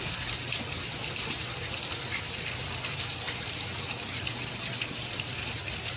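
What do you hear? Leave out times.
Steady rain falling, with now and then a sharper drop tapping close by.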